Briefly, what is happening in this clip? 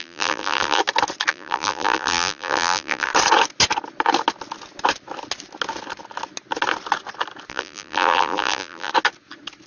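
Hand tools working on a stripped VHS video recorder: clicks and snips of pliers and cutters, and the rattle and scrape of small metal and plastic parts on a wooden workbench. The sound comes in scattered clicks with three bursts of busy rattling.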